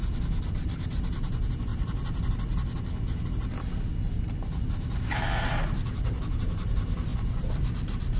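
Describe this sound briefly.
Colored pencil rubbing on paper in quick back-and-forth strokes, shading an area in light gray, over a steady low hum.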